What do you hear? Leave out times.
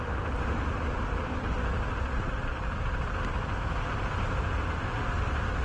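Wind rushing over a helmet-mounted action camera's microphone, with mountain bike tyres running on tarmac, as the bike goes fast down a country lane: a loud, steady rush with deep buffeting underneath.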